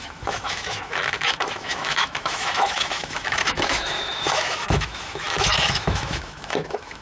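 Rustling, scraping and sharp plastic clicks and taps as a clear acrylic stamping block is picked out and handled, with a sharp click near the start and another about six and a half seconds in.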